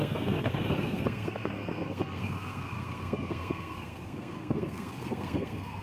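Steady engine and road noise of a moving vehicle, heard from on board, with a faint whine rising and fading around the middle.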